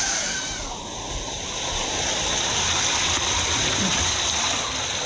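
Steady rush and splashing of water in a water-park splash pool and slides, with a deep rumble underneath.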